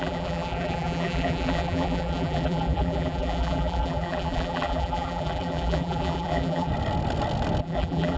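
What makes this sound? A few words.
wind noise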